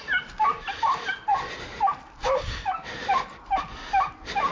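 A pack of rabbit-hunting hounds barking while running a hare or rabbit: a rapid, overlapping run of short calls from more than one dog, several a second.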